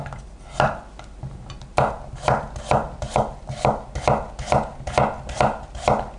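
Kitchen knife slicing Korean radish into thin square slices for soup, each cut ending in a sharp knock on the cutting board. A couple of scattered cuts come first, then about two seconds in a steady rhythm of a little over two cuts a second begins.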